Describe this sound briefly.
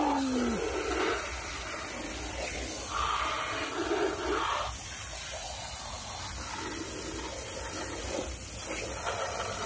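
Hand-held water spray gun hissing steadily as it jets water onto plastic toy cars.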